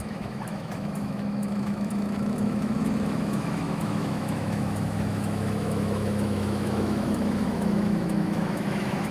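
Engine of a small motorboat running as it passes across the harbour, a steady hum that grows louder through the middle and fades near the end.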